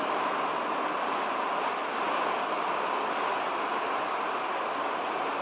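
Steady rush of wind and sea water on open ocean, an even hiss with no distinct strokes or tones.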